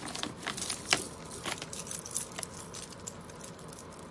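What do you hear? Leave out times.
Metal costume jewelry being handled and sorted.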